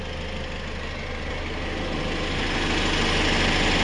Sound effects > Other mechanisms, engines, machines
clip auto (18)
Auto, Avensis, Toyota